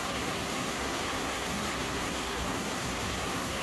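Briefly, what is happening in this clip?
Fast-flowing water rushing steadily and loudly.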